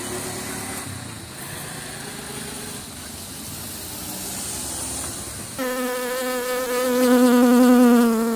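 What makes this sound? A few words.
bee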